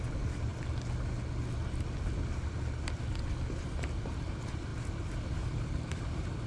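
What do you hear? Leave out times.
Wind buffeting the microphone outdoors: a steady, fluctuating low rumble with a few faint ticks.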